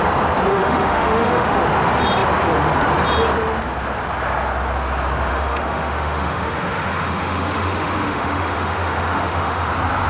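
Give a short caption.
Melbourne electric suburban trains running along the line, over a steady rushing noise.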